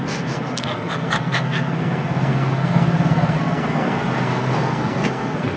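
A quick run of small sharp clicks, about six or seven within a second and a half, then one more click near the end, from a 3.5 mm jack plug and wire being handled while the shield wire is soldered to it. A steady low hum runs underneath.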